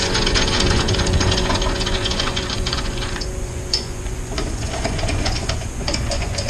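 Metal lathe running, with a rapid mechanical ticking and clicking over a low rumble.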